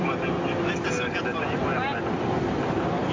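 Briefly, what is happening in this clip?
Ferrari FF's V12 heard from inside the cabin while driving at a steady speed, a steady engine note over tyre and road noise.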